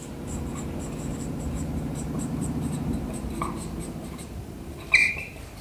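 Felt-tip marker writing on a whiteboard: faint, quick strokes, with one brief louder stroke near the end.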